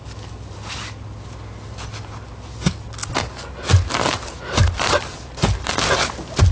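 Dry firewood being cut by hand. After a quiet start, sharp woody strokes begin about two and a half seconds in and repeat at roughly two a second, some with a dull thump.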